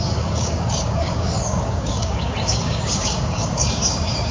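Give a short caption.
Small birds chirping and trilling repeatedly over a steady low rumble.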